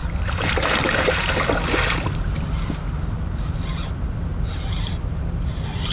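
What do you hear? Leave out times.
A hooked bass splashing at the surface beside a fishing boat as it is reeled in, in two bouts of splashing, over a steady low hum.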